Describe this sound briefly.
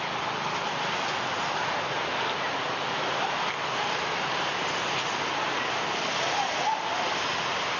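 Steady hum of city traffic, with faint voices now and then.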